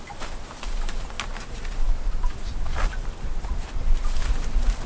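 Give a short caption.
New crab line being coiled by hand.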